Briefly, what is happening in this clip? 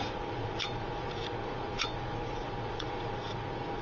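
Five sharp clicks at uneven intervals.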